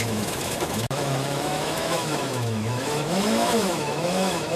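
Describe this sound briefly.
Rally car engine heard from inside the cockpit, running hard.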